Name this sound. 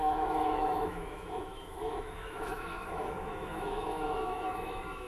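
red deer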